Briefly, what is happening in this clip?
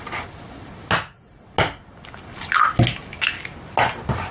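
Three hen's eggs being cracked on the rim of a plastic mixing bowl: several sharp taps, with the crackle of eggshell breaking between them.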